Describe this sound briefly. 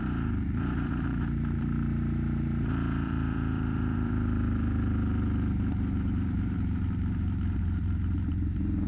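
Harley-Davidson 107 cubic inch Milwaukee-Eight V-twin, fitted with a bolt-in Red Shift 468 cam and a D&D Billet Cat exhaust, running loud on a chassis dyno. Its pitch steps a few times early on.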